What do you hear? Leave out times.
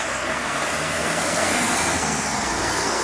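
Road traffic passing on a city street.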